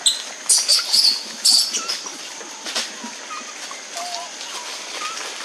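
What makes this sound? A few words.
rustling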